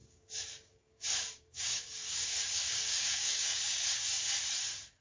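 Wheat grain scooped and poured with a metal bowl: a few short rushes of sliding grain, then a steady hiss of pouring grain for about three seconds that stops suddenly.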